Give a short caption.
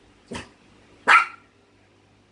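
Small dog barking.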